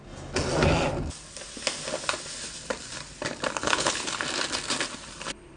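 Granulated sugar poured from a paper bag into a steel pot of puréed kiwi: a steady sandy hiss with the paper bag crinkling. It cuts off suddenly about five and a half seconds in.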